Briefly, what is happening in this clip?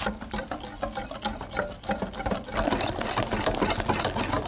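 Wire balloon whisk beating egg yolks and sugar in a glass bowl.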